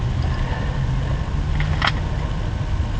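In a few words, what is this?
sniff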